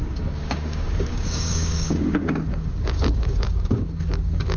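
A 90 hp outboard motor running steadily under way, with frequent sharp knocks and slaps from the hull meeting the waves.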